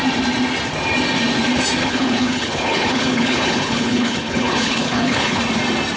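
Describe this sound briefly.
Indian Railways passenger train with red coaches passing at close range: a steady rumble of wheels on the rails with a low hum that swells and fades.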